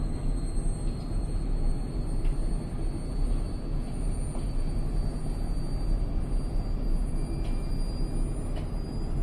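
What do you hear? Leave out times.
Indesit front-loading washing machine spinning after the first rinse: the drum turns at speed with a steady deep rumble.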